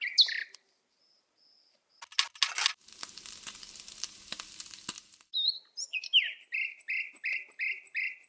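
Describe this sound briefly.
Birdsong: a songbird singing phrases of quick, evenly repeated chirps and fast trills, with silent gaps between the phrases.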